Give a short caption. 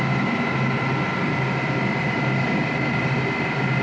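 Metro train standing at the platform with its doors open: its onboard equipment gives a steady hum with a fixed high whine.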